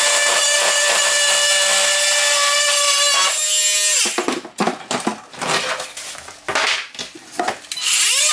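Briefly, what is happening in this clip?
Cordless Makita oscillating multi-tool cutting through a cupboard's thin back panel.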